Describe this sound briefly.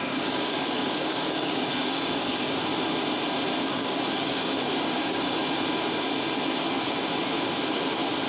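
AH-64 Apache helicopter: first a steady turbine whine with several high, even tones while it sits on the ground.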